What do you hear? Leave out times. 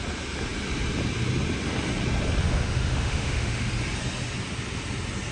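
Car running, heard from inside the cabin: a steady low engine rumble with an even rush of road noise.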